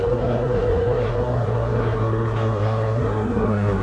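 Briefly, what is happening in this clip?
30 hp two-cylinder racing outboard motor running flat out at a steady high pitch, with occasional short knocks.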